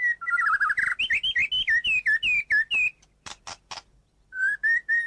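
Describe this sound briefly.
A bird singing.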